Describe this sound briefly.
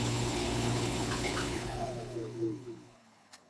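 A motor-driven machine running steadily with a strong hum.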